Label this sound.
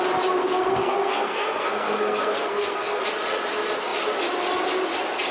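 scraping tool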